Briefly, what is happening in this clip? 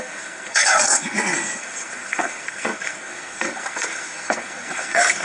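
Metal bowls being washed by hand in an enamel basin of water.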